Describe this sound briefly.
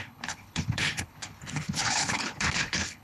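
Handling of a plastic DVD case and disc.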